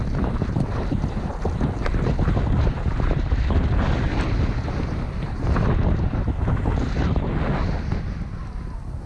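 Wind rushing over the microphone of a moving action camera, with the hiss of sliding on packed snow, during a run down a groomed ski slope. The noise eases a little near the end.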